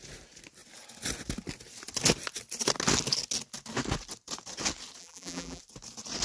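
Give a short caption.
Snowshoes crunching on snow with each step as a hiker walks.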